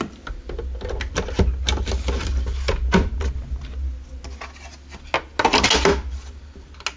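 Plastic hard-drive tray, loaded with a 3.5-inch WD Red Plus drive, sliding into a bay of a QNAP TS-464 NAS with a run of clicks and rattles over a low rumble. About five and a half seconds in comes the loudest clatter, as the front cover is fitted on the enclosure, and there is one more click near the end.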